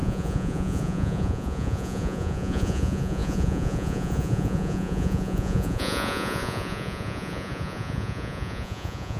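Bus engine and road rumble heard from inside the passenger cabin, a steady low drone. About six seconds in, it cuts to a lighter, hissier cabin noise with less rumble.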